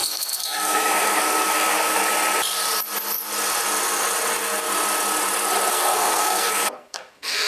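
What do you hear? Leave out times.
A few clicks of aluminium parts and bolts being handled.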